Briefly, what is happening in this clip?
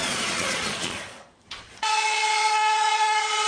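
Jigsaw cutting through an MDF bench top.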